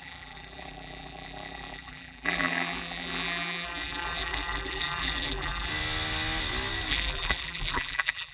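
Yamaha dirt bike engine running, then revving hard from about two and a half seconds in, its pitch rising and wavering under throttle. About eight seconds in the bike crashes: a string of sharp knocks and scraping as it goes down and slides across gravel.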